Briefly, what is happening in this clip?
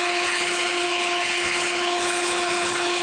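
Black & Decker PD1200AV handheld car vacuum switching on.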